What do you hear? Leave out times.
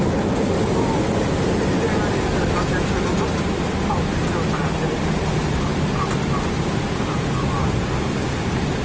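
Flight-deck noise of an Airbus A320-family airliner on its landing rollout.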